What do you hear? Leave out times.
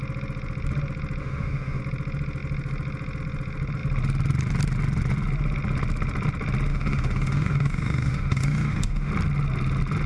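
Dirt bike engines running while riding a rough, rocky trail, with occasional knocks and rattles from the ride.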